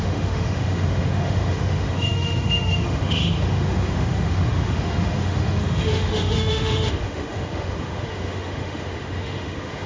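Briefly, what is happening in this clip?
Road traffic of auto-rickshaws, motorcycles and cars.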